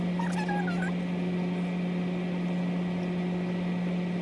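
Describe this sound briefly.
Window air conditioner running with a steady, even hum.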